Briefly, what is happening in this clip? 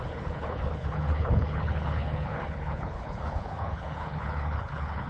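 Heavy tanker truck's diesel engine running steadily as it drives by, a deep drone with tyre and road noise over it.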